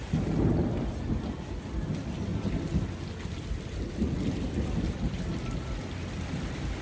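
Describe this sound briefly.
Heavy rain and hail pelting down in a severe thunderstorm.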